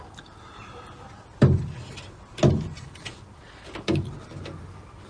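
A car speaker is handled and pushed into the hollow metal car door's speaker opening, knocking dully against the door three times, about a second apart.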